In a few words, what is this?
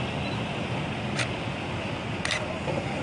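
car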